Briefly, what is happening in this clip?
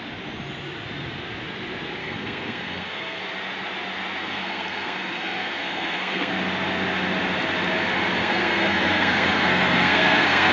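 Two coupled DM'90 'Buffel' diesel multiple units pulling away and running past.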